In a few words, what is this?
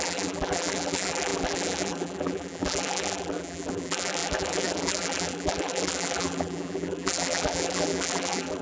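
fireworks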